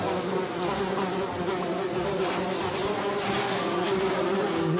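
Flies buzzing steadily, the drone wavering in pitch and swelling briefly near the end.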